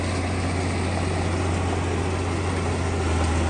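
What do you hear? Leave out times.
Heavy diesel engine of earthmoving machinery running steadily under load, a strong low hum with mechanical noise over it.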